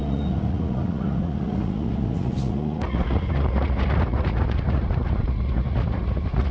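Suburban electric train: a steady hum at the station platform, then an abrupt change a little over two and a half seconds in to the rattling clatter and rush of the train running at speed.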